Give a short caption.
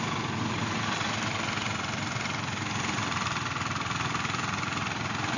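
Small engine-powered rice thresher running steadily as bundles of rice stalks are fed into its drum.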